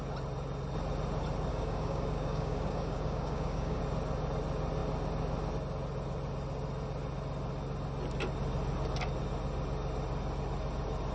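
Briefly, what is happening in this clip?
John Deere tractor's diesel engine running steadily at idle.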